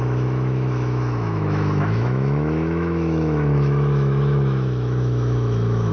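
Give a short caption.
Honda Civic engine pulling hard under acceleration, with road noise and wind underneath.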